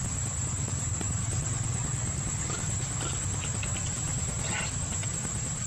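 Outdoor ambience: a steady high-pitched insect drone over a low rumble, with a few faint short squeaks or chirps about three to five seconds in.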